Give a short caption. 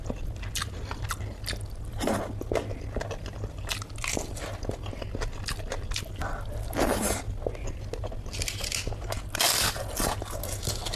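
Close-miked eating: a person chewing and crunching mouthfuls of rice with crisp fried strands and curry, eaten by hand, with frequent wet mouth clicks and smacks.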